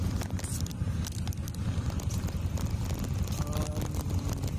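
Road and traffic noise from a moving vehicle in city traffic: a steady low rumble with scattered light clicks.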